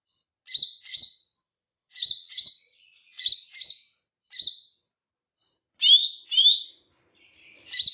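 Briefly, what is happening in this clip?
Male lesser green leafbird (cucak ijo mini) singing persistently.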